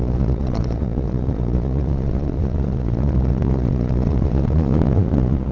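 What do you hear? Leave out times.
Honda NX650 Dominator's single-cylinder four-stroke engine running on the move, mixed with wind rushing over the microphone.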